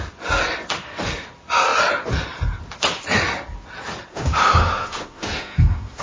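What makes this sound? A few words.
heavy breathing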